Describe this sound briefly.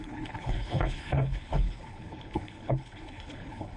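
Muffled underwater water noise picked up through an action camera's housing.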